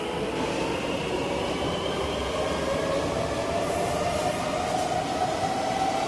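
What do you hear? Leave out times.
Kawasaki–Kinki Sharyo C151 metro train passing through the station with wheel-on-rail noise and a traction-motor whine that rises slowly in pitch.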